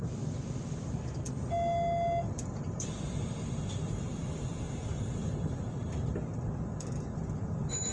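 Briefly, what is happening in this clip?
Hanshin 9300 series electric train running steadily, a low continuous rumble with scattered clicks.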